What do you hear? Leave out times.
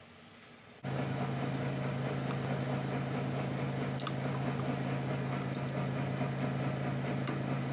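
Oil sizzling in a frying pan as marinated chicken tikka pieces on skewers fry, with occasional sharp clicks of metal tongs turning them and a steady low hum behind.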